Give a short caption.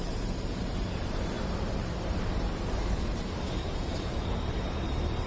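Steady rumble and hiss of road traffic, strongest in the low end.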